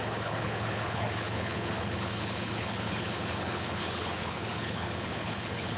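Steel wheels of a freight train's loaded centerbeam flatcars rolling past on the rails, a loud, steady rumble.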